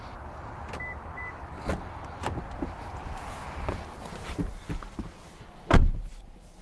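Clicks and knocks of a car's driver's door being unlatched and opened, a person getting into the seat, then a loud solid thump about five and a half seconds in as the 2020 Lexus ES 350's driver's door is shut. Two short high beeps sound about half a second in.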